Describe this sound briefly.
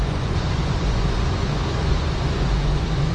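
Steady flight-deck noise inside an Airbus A319 airliner cockpit in flight on approach: an even rush of airflow over a deep, constant rumble, unchanging throughout.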